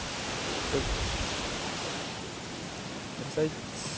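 Steady rushing hiss of wind and gentle surf on a beach, with a low rumble about a second in.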